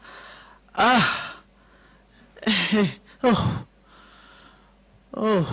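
A man's loud, hysterical laughter: five drawn-out 'haa' bursts, each falling in pitch, spaced a second or two apart.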